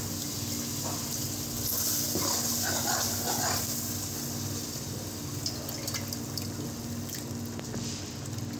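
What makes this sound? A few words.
pan cooking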